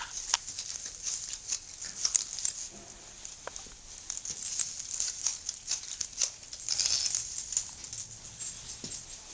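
Dry straw bedding rustling and crackling as a pot-bellied pig roots through it with its snout: a continuous run of small crackles.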